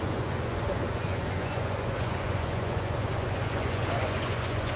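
Motor yacht's engine running with a low steady drone as the boat cruises past, over a haze of river water and wind.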